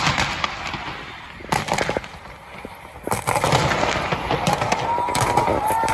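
Aerial fireworks bursting in quick bangs and crackles. They ease off briefly around the middle, then pick up again.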